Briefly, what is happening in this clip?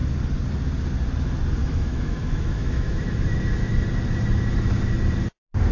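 Inside the cab of a moving camping-car: the engine and the tyres on the road make a steady low drone and rumble at cruising speed.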